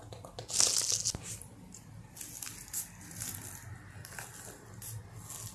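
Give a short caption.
Close-up ASMR scratching and brushing at the microphone: quiet, irregular, crisp scratchy strokes in short runs.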